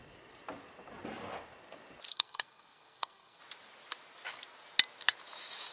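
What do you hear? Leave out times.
Light, sharp clicks and taps of a flint core and knapping tools against the wooden stump stand, a dozen or so at irregular intervals.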